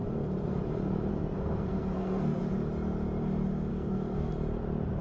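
Motor scooter engine running at a low cruising speed, a steady hum mixed with wind and road noise.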